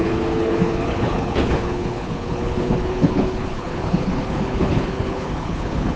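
Nankai 6000 series electric commuter train running, heard from inside the car: a steady rumble and hum, with the wheels clicking over rail joints at irregular intervals.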